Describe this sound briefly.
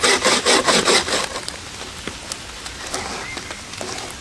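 Wooden bucksaw cutting through a branch in quick, even back-and-forth strokes.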